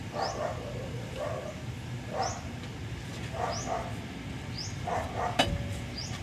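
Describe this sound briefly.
Background animal sounds.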